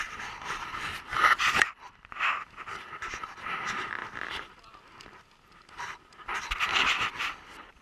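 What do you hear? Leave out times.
Heavy panting breaths in irregular bursts, with quieter gaps between them.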